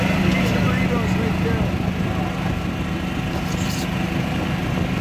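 Motor of a small open, canopied cart running steadily as it drives along, a constant hum.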